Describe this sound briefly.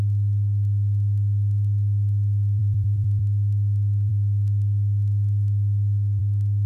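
Steady 100 Hz test tone from a 50-year-old calibration tape played on a Sony TC-350 reel-to-reel deck, the low-frequency tone used to check that the speakers are wired in phase.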